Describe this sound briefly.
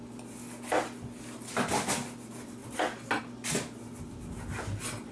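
Knife cutting a cantaloupe on a wooden cutting board.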